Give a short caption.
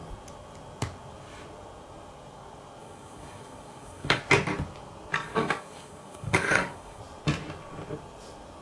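Plastic K'nex pieces clicking and clattering as they are handled, snapped together and set down on a wooden table, in irregular bursts of sharp clicks with short rustles between them.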